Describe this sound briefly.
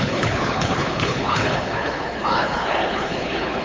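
Crowd and players talking and calling out, echoing in a large gym, with a basketball bouncing on the hardwood floor.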